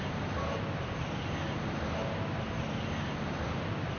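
Steady outdoor background noise: a low rumble and hiss of the kind distant road traffic makes, with faint short high chirps now and then.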